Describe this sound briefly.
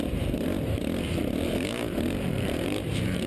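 Yamaha 450 four-stroke single-cylinder motocross bike engine being ridden hard, revving up and down again and again as the throttle is opened and closed, with wind rushing over the helmet-mounted microphone.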